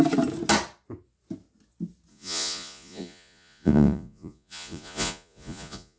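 Clicks and knocks from handling a clear acrylic enclosure's slide-on magnetic lid, a brief rustle of packaging, and one louder knock about three and a half seconds in, followed by a few small clicks.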